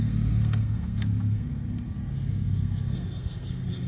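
A steady low engine rumble runs throughout. Over it come a few light clicks in the first second and a half as plastic toy-car parts are handled.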